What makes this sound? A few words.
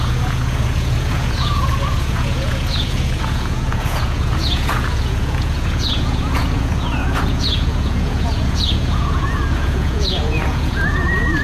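bird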